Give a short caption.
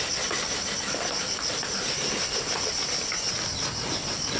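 Steady high chirring of insects, with dry crackling and small patters as hands rub seeds loose from a dried sunflower head.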